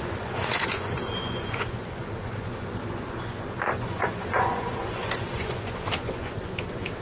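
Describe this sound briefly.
A cat licking, its mouth and tongue making small sharp clicks.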